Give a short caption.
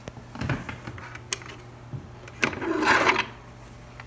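Plastic SynScan hand controller being handled at its holder.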